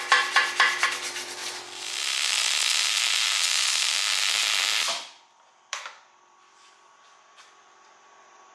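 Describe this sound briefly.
Wire-feed arc welding steel in four runs.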